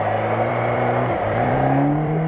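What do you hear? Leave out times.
Off-road 4x4 engines revving hard on a sandy course, the pitch climbing and dropping again and again as the drivers shift gears and work the throttle.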